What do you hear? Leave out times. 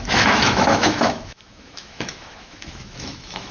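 Clear plastic packaging crackling and Christmas bauble ornaments clinking against each other as a box of them is opened and rummaged through.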